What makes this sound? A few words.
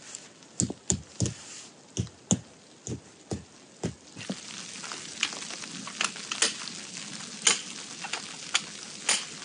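tent fabric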